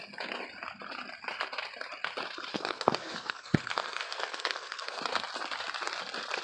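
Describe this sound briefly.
Rain pattering on a greenhouse cover: a dense, even spread of many small drop ticks.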